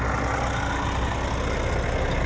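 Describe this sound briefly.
Scania R450 truck's 13-litre inline-six diesel idling steadily, with a steady low hum.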